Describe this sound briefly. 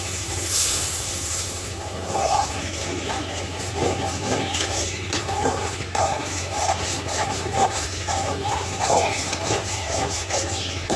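Spoon stirring and scraping in a pan of frying curry masala, with sizzling.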